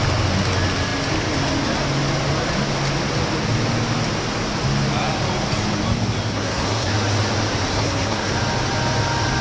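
Steady rushing noise, even in level throughout, with a faint murmur of distant voices underneath.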